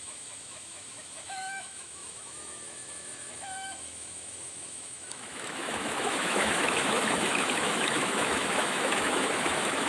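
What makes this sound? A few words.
bird, river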